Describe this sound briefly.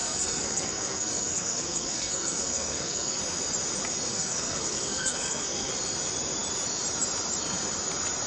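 Borneo rainforest cicadas in a steady, high-pitched chorus.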